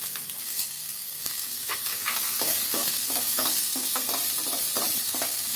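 Chopped onions sizzling in hot oil in a non-stick kadai, a steady hiss. From about one and a half seconds in, a perforated steel spoon stirs and scrapes them against the pan in quick strokes, about three a second.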